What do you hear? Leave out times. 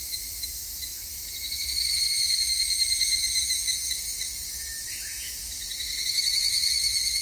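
Several higurashi (evening cicadas, Tanna japonensis) calling in chorus.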